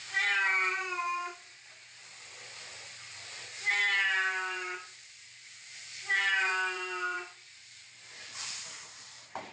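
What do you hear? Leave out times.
Domestic cat meowing while being bathed.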